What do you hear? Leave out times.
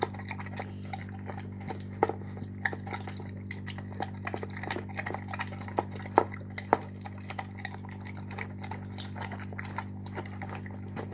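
Dog eating canned dog food in gravy mixed with pasta from a bowl.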